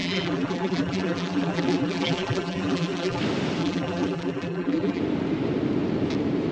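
Steady ocean surf breaking and washing, mixed with wind noise.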